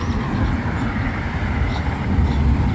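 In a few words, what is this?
outdoor ambience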